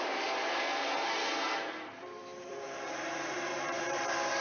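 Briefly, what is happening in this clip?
Diesel locomotive air horn sounding a steady multi-note chord.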